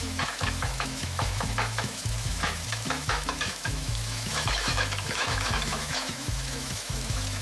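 Hot steamed rice and scrambled egg sizzling in a frying pan while a wooden spatula stirs and scrapes it, in many quick strokes against the pan.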